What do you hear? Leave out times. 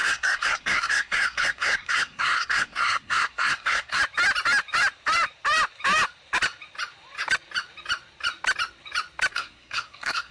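Green junglefowl calls used as a hunting lure.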